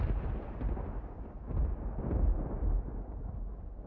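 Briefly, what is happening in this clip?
A long, deep rumble that follows a loud hit and slowly dies away, its higher part fading first.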